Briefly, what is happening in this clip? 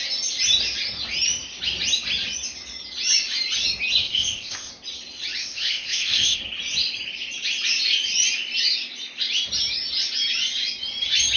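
Several European goldfinches of the large 'major' race chirping and twittering together. Their calls overlap in a busy, continuous chatter.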